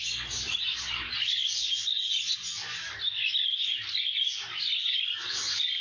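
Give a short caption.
A flock of budgerigars chattering and chirping without a break, a dense busy warble of many birds at once.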